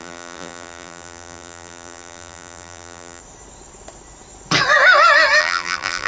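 Crickets trilling steadily and faintly. Near the end a loud voice comes in, holding a wavering, vibrato note.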